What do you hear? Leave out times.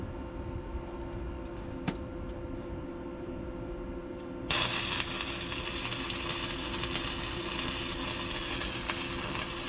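Electric arc welding on a steel pipe deck penetration.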